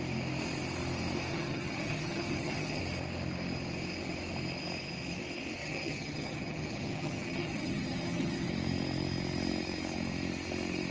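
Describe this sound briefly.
Cessna 208 Caravan's PT6A turboprop engine running steadily on the ground: a low, even propeller drone with a steady high turbine whine above it.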